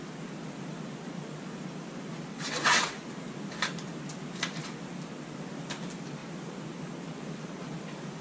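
Plastic packaging rustling briefly about three seconds in, followed by a few light clicks of small hardware being handled, over a steady low room hum.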